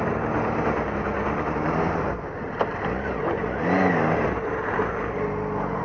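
Motorcycle and car engines running at low speed, their engine notes rising and falling, with a swell in pitch about halfway through. A single sharp click sounds about two and a half seconds in.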